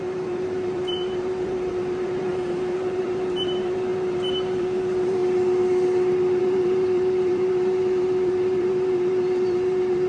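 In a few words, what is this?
CNC mill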